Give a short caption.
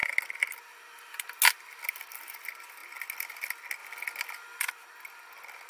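Irregular small metallic clicks, ticks and scrapes of needle-nose pliers and wire connectors being worked off the spade terminals of the water boiler's control board.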